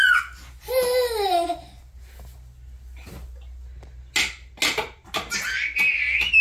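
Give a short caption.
A toddler squealing and calling out in short gliding bursts.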